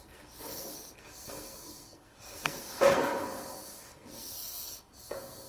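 Aviation tin snips cutting painted sheet-metal roofing trim: a soft crunch with each stroke, about one a second, and one louder clank about two and a half seconds in.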